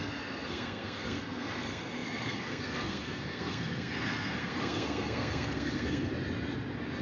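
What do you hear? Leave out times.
Intermodal freight cars of a BNSF double-stack train passing at speed: a steady rumble and rattle of steel wheels on the rails, with faint, thin, high squeal tones now and then.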